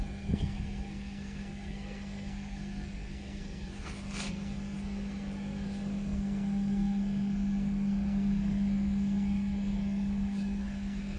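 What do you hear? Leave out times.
A steady low mechanical hum at one pitch.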